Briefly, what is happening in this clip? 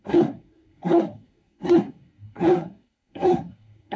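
Bread machine kneading gluten-free dough.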